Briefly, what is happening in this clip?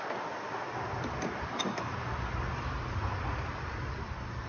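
Steady background noise.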